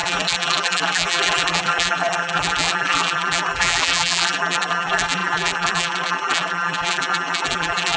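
Water from a bamboo ladle trickling down through the stones of a suikinkutsu (a Japanese water harp: an upturned jar buried under gravel). Faint, short pinging tones from the drips in the jar sound over a steady hiss of water. A single sharp click comes about three and a half seconds in.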